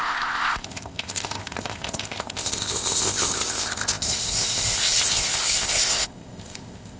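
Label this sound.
cooking sounds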